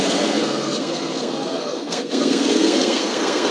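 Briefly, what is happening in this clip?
Radio-controlled Walker Bulldog model tank driving across a lawn, its motors and gearboxes whining steadily, the pitch rising and falling again and again as it speeds up, slows and turns.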